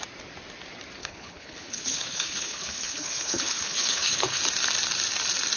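Clicks and crinkling of a plastic sausage package being cut open. Then, about one and a half seconds in, raw sausages go into a hot frying pan and sizzle loudly and steadily.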